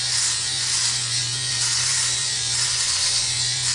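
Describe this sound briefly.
Electric beard trimmer buzzing steadily while cutting through a full beard, with repeated short strokes as it passes through the hair.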